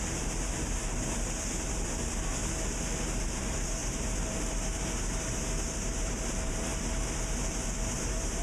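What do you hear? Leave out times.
Cotton gin running, with air rushing through the suction pipe that draws seed cotton in from the pile: a steady rushing roar with a faint constant whine.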